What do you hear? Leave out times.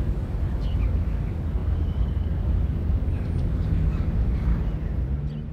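Outdoor ambience.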